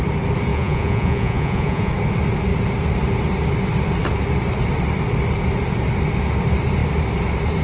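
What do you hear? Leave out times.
Cabin noise of an Airbus A340-500 taxiing on its four Rolls-Royce Trent 500 engines: a steady low rumble with a thin, even engine whine on top.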